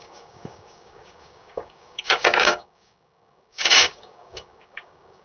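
Rustling and clicking handling noises picked up by a doorbell camera's microphone. A dense cluster of rustles and clicks comes about two seconds in, and a short rush of noise follows about a second later.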